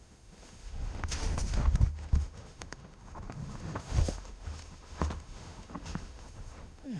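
Footsteps and rustling through dry marsh reeds, with the camera rubbing and knocking against the stalks. A loud stretch of rubbing comes about a second in, followed by several sharp knocks.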